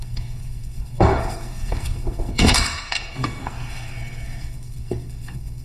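Screwdriver prying the old brass-housed upper drive shaft seal out of a 1976 Evinrude 25 hp lower unit gearcase: metal-on-metal clinks and scrapes as the seal comes free. There are two loud clinks, about a second in and near the middle, the second ringing briefly, then a few lighter clicks.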